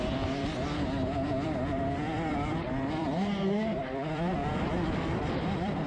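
Motocross bike engine running hard under the rider's throttle, its pitch wavering and shifting about three seconds in, heard from the rider's onboard camera with wind rushing over the microphone.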